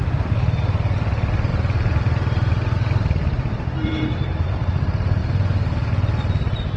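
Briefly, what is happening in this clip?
Motorcycle engine running steadily with a low, even throb as the bike rides along the road.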